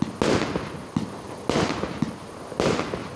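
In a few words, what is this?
fireworks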